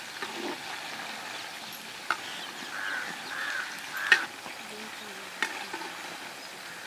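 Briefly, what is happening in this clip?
Chicken pieces deep-frying in a pan of hot oil, with a loud steady sizzle and a few clinks of the metal skimmer against the pan.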